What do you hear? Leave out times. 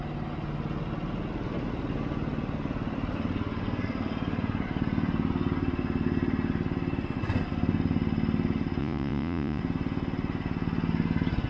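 Small gasoline engine on a portable band sawmill running steadily, its pitch and level stepping up a few times as the hydraulic control levers are worked.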